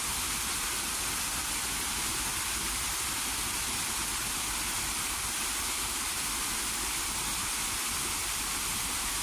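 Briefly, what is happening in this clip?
Water from small waterfalls cascading over rock steps and splashing into a pond: a steady, unbroken rushing sound.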